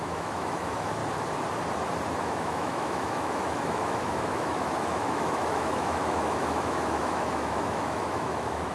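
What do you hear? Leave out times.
Steady rain falling, an even hiss that holds without letting up.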